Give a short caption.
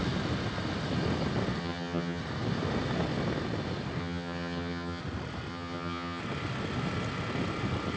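Honda motorcycle engine running steadily while the bike rides along a dirt road, under a continuous rush of wind and road noise.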